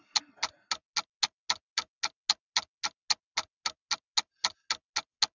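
Rapid, even ticking, about four ticks a second, with a low thump at the start and a deeper, falling thump at the end.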